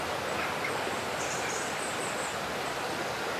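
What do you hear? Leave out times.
River ambience: a steady rush of flowing water.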